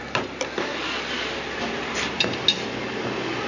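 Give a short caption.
Metal ladle clinking and scraping against an aluminium saucepan as chili paste is stirred into tom yum soup: a run of irregular knocks.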